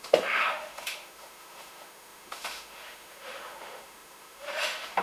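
Paper fountain-drink cup being handled, its plastic lid pulled off, then soda and ice gulped from the rim and sipped through a straw. Several sharp clicks and short rustling, slurping sounds.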